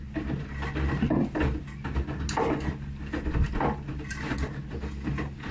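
Bosch front-loading washing machine mid-wash: the drum turning with wet laundry tumbling and sloshing in the water over a steady motor hum, with a soft splash roughly every second and a half as the load drops.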